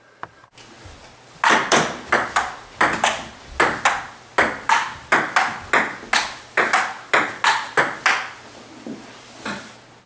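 Table tennis ball struck again and again in a fast run of sharp, ringing pocks, about three a second at slightly uneven spacing, starting about one and a half seconds in.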